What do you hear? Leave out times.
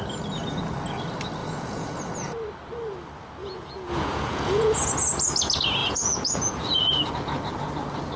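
Small songbirds chirping over a steady outdoor background hiss, with scattered short high calls.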